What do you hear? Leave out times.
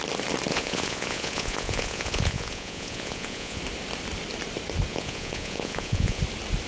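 Rain falling steadily.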